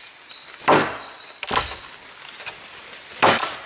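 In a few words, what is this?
knife chopping wood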